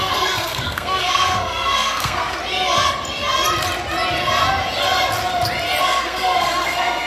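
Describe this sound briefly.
Basketball being dribbled and bouncing on a hardwood gym floor during live play, over crowd voices echoing in a large gym.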